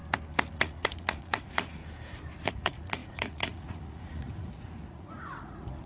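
Quick sharp clicks, about four half a second in two short runs, then a few fainter ticks, over a low steady hum. They come from the test leads and wiring being handled at a dead 1992 Ford Explorer fuel pump and its test battery; the pump itself does not run.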